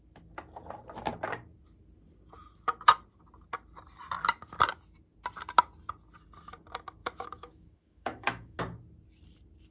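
Irregular clicks and knocks of hard plastic as a pink plastic cosmetics case is opened, a lip gloss tube is taken out and its cap is pulled off.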